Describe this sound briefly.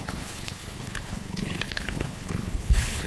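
Domestic cat purring close to the microphone while being petted.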